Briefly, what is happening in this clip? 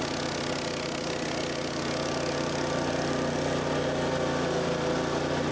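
A 1997 Vermeer SC252 stump grinder's 20 HP Honda V-twin gas engine runs steadily while its Greenwheel cutter wheel grinds a stump into chips.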